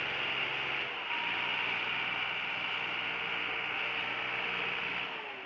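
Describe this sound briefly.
Massey Ferguson 260 tractor's three-cylinder diesel engine running hard under heavy load, pulling a loaded trolley up a sand heap.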